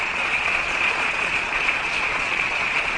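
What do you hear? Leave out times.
Large audience applauding, a dense steady clapping that holds at an even level throughout.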